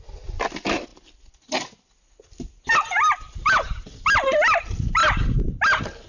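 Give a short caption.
Rough collie vocalizing excitedly in about four bursts of high, wavering whines and yelps.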